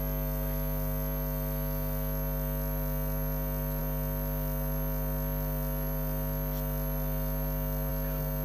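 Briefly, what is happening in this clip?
Steady electrical mains hum made of several constant tones, with a high steady whine above them; there is no programme sound.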